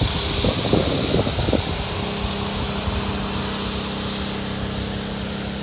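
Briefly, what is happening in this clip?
Air pump running steadily, a hum with a rushing hiss of air, inflating an inflatable deck through two hoses.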